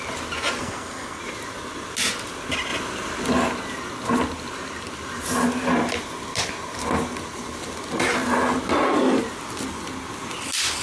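Hard plastic clips of a Trident Cyclops rugged case being pressed and snapped onto a Surface Pro 3: irregular sharp clicks and knocks, with handling noise of hands on the case between them.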